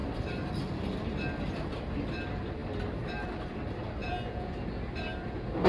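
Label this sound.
locomotive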